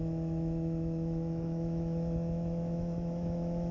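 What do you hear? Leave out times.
Kawasaki ZX-25R's 249 cc inline-four running through an Austin Racing exhaust, heard from the rider's seat at a steady cruise.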